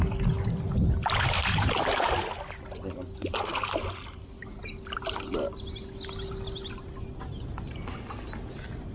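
Hooked smallmouth bass thrashing at the water's surface on the line: a loud splash about one and a half seconds in, a shorter splash a couple of seconds later, then quieter water sloshing as the fish is drawn to hand.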